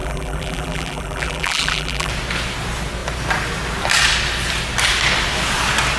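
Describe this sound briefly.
Ice hockey play in a rink: a series of sharp clacks of sticks and puck striking the ice and boards.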